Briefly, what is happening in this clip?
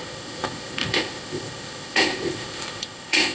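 Click-type torque wrench, set to 50 foot-pounds, tightening leaf-spring U-bolt nuts.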